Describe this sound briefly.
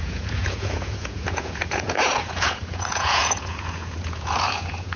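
Hands squishing and mixing slime, foam clay and foam in a glass bowl: irregular soft crackling and crinkling squelches.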